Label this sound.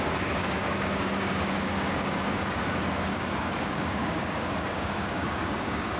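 locomotive engine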